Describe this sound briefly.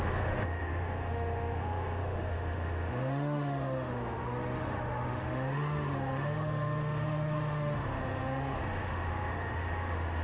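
Two-stroke engine of a 1999 Arctic Cat ZR600 snowmobile running under way.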